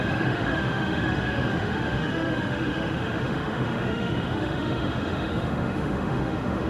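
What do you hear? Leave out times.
Taipei Metro C371 electric train running past and out into the tunnel.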